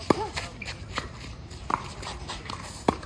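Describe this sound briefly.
Tennis rally on a hard court.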